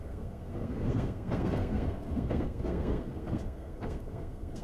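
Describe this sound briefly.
Running noise of the limited express Thunderbird electric train at speed.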